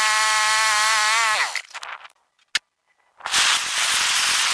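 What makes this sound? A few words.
lawn tractor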